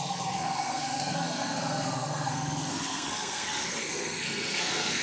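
Street traffic: motorcycles and cars passing along a city road, a steady hum of engines and tyres.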